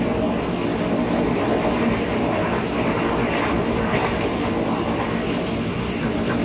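KRL electric commuter train running at speed, heard from inside the carriage: a steady, even rush of running noise with a low hum under it.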